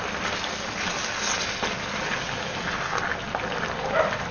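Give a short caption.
Mixed vegetable curry sizzling steadily in a kadai, with a spatula stirring and scraping the pan now and then.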